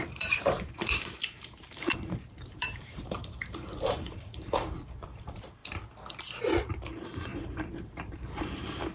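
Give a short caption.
Chopsticks clicking and scraping against bowls during a meal of spaghetti, with irregular sharp clicks of varying loudness and quieter chewing between them.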